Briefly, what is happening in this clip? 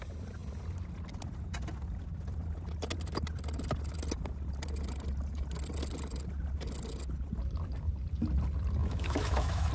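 Irregular metallic clicks and clinks of a socket wrench on the bolts holding the motor to a Waterway SMF pool pump's housing as they are worked loose, over a steady low hum.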